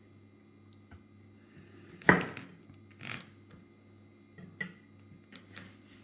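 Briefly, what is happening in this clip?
Chef's knife slicing a zucchini into thin rounds on a wooden cutting board.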